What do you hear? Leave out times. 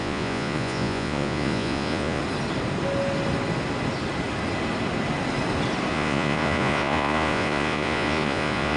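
Airbus A320-232's twin IAE V2500 turbofan engines at takeoff thrust during the takeoff roll: a steady roar with a thin high whine, growing louder as the jet accelerates toward the camera.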